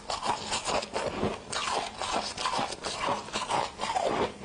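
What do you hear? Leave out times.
Close-miked biting and chewing of freezer frost: dense, irregular icy crunches throughout.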